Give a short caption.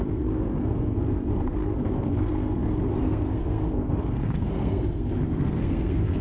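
Dirt bike engines running hard and revving, the pitch rising and falling with the throttle.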